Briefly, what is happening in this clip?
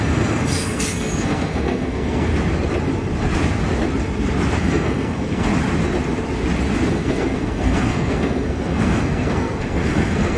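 Norfolk Southern intermodal freight train's cars, highway trailers riding on spine cars, rolling steadily past at close range: a continuous rumble with the clickety-clack of wheelsets over the rail joints.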